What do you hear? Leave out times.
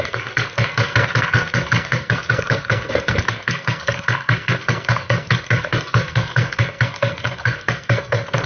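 Eggs being beaten by hand with a silicone-coated wire whisk in a plastic mixing bowl: a fast, even rhythm of whisk strokes slapping through the liquid and against the bowl.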